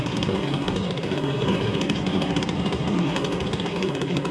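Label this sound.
chainsaw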